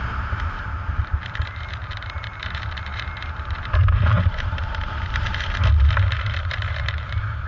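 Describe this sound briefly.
Wind rushing over a helmet-mounted camera microphone in paraglider flight: a steady deep rumble with hiss.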